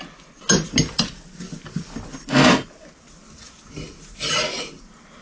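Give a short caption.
Knocks and clicks of the bronze parts of a Baby Blake marine toilet pump being handled and fitted together.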